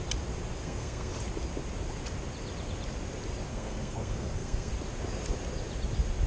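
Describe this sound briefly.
Outdoor ambience.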